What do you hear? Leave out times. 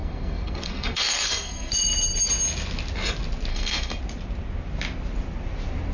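Small metallic clicks and scrapes as an Allen key turns out a bolt on a metal drill-stand bracket.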